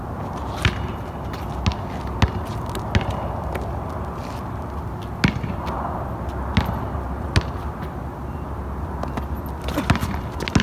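A basketball bouncing on an outdoor asphalt court: single sharp bounces at irregular intervals, about nine in all, over low steady background noise.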